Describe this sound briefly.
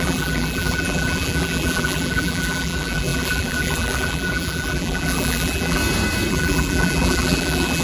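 Boxcars of a CSX freight train rolling past a grade crossing: a steady low rumble of wheels on rail, with thin steady high tones above it.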